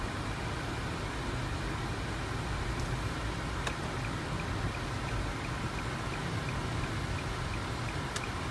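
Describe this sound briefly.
In-cabin driving noise of a 2009 Nissan Tiida under way.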